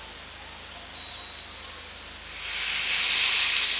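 Low, steady electrical hum and hiss from the microphone's sound system during a pause in recitation, with a faint breath-like hiss swelling near the end.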